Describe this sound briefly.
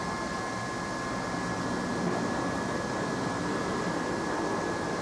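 Steady fan noise with two faint, constant high whining tones running under it.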